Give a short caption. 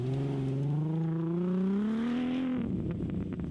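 Turbocharged 3.2-litre VR6 engine of a lifted MK4 Volkswagen R32 under way. Its note wavers with the throttle.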